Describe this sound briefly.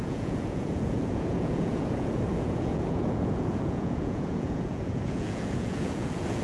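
Heavy surf breaking on a sand beach: a steady low rumble of waves.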